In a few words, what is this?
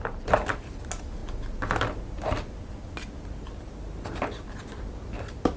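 propellers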